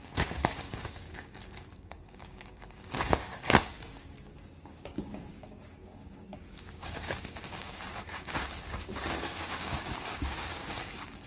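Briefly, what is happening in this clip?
A thin plastic courier mailer bag crinkling and tearing as it is cut and pulled open by hand.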